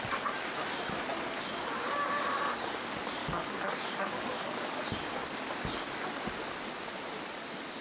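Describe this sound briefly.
Heavy rain falling steadily.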